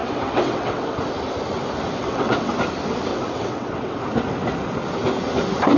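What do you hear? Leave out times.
A Tobu 10000 series electric train passing slowly at close range.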